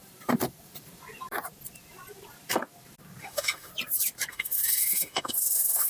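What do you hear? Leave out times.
A wire brush scrubs the rusty steel blade of a pair of scissors in soapy water. A few faint clicks and splashes come first.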